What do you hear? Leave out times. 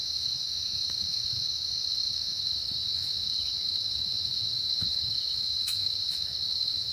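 Crickets chirring in one steady, high-pitched chorus.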